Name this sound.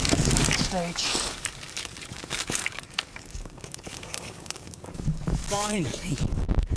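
campfire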